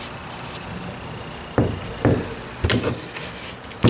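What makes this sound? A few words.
objects set down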